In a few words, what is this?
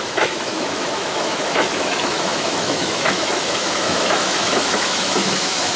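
steam train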